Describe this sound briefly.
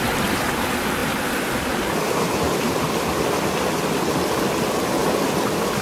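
Shallow mountain stream rushing and splashing over rocks: a steady, even rush of water, shifting slightly in tone a few times.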